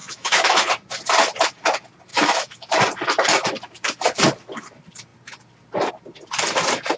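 Paper rustling and shuffling in irregular bursts as loose cut-out paper pieces and cardstock scraps are sorted through by hand, in a search for pre-cut sentiments.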